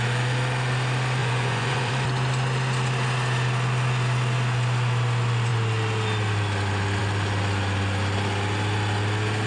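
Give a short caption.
Komatsu D51 bulldozer's diesel engine running.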